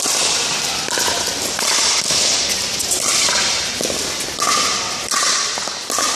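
Sharp pops of pickleball paddles striking the hollow plastic ball, about one every half second to second, each echoing in a large indoor court hall.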